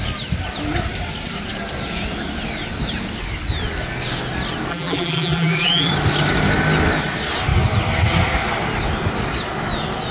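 Small birds calling all around, many quick downward-sliding chirps overlapping, with a brief high rattle a little past the middle.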